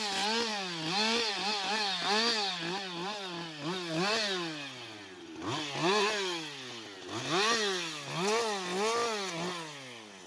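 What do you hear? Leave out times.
Husqvarna 560 XP two-stroke chainsaw idling.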